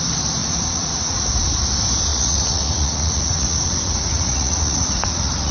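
Chorus of periodical cicadas, a steady high-pitched hum that swells slightly midway, over a low rumble of wind on the microphone. One faint click near the end.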